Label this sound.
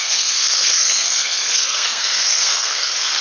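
slot car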